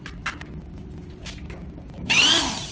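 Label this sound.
power drill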